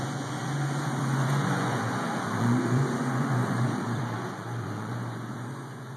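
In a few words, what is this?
engine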